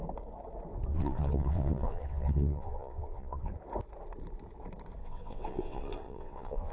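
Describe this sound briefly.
Underwater sound heard through a camera's waterproof housing: muffled, continuous water rushing and gurgling, with scattered sharp clicks throughout.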